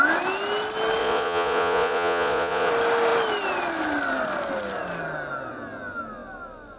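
PRETTYCARE W200 180-watt cordless stick vacuum switched on: its motor whines up to speed within about half a second and runs steadily with a rush of air for about three seconds. It is then switched off and winds down slowly, the whine falling in pitch until it fades near the end.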